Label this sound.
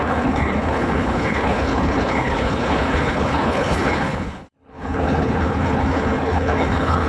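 train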